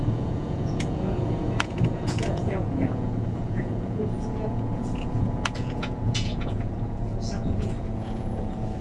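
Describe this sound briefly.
Inside a MAN NL313F CNG city bus on the move: the gas engine and automatic gearbox drone, the note shifting with speed.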